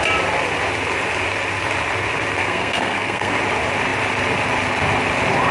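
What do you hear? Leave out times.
Mutton frying in oil in a pressure cooker.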